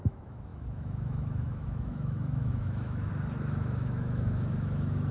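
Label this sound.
vehicle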